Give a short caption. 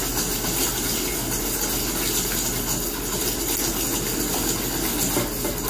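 Wire whisk stirring a thick mixture of brown sugar and melted butter in a stainless steel bowl: faint, steady soft scraping.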